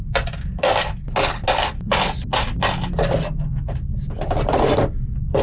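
Small metal washers and fasteners clinking and scraping as they are handled and dropped by hand into the plastic compartments of a parts organizer. The clinks come in a dense, irregular run.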